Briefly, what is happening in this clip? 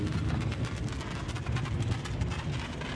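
EP07 electric locomotive heard close up.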